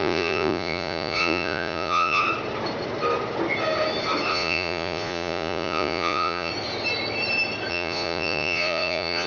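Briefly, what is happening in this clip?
EMD E-unit diesel locomotive creeping onto a turntable, its engine a steady low hum under repeated high squeals from its brakes on the wheels.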